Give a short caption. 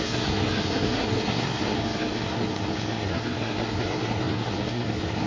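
Heavy rain on a car's windshield and roof, heard from inside the cabin as a loud, steady hiss. The car's engine runs with a low hum underneath.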